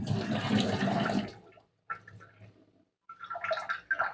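A rush of running water lasting about a second and a half, followed by a few faint kitchen clinks and knocks.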